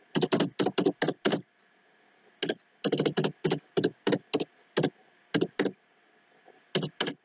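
Typing on a computer keyboard: irregular quick runs of keystroke clicks, broken by pauses of about a second, with a last pair of keystrokes near the end.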